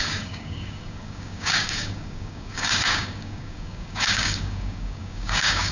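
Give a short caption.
Kitchen knife cutting down through a peeled raw potato and striking the cutting board.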